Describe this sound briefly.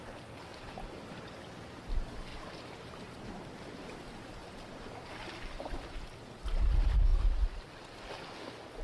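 Calm sea washing and lapping against rocks in a narrow gully, in soft swells. Gusts of wind buffet the microphone with low rumbles.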